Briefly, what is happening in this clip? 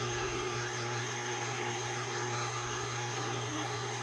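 Steady hum and rush of a small electric vacuum motor, the Seamer Down Now seaming tool running with no change in pitch or level.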